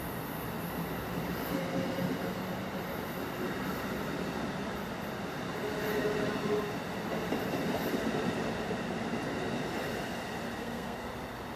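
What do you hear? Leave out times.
Amtrak train behind an ACS-64 electric locomotive going past on the track alongside.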